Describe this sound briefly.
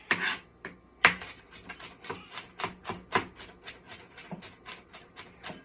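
Kitchen knife chopping garlic on a cutting board. About eight hard chops come at a slow, even pace.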